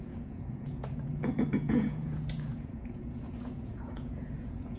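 Close-up chewing of a hard-shell beef taco: crisp crunching and mouth clicks, with a short run of louder crunches about one and a half to two seconds in.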